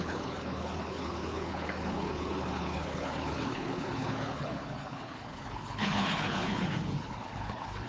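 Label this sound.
tractor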